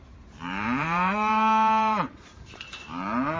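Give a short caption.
A pony calling while it rolls on its back: a short call.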